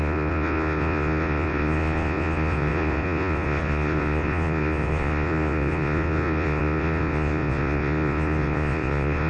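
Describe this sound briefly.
Steady, loud rush of wind and road noise on the microphone of an action camera riding on a road bike at about 20 to 30 km/h.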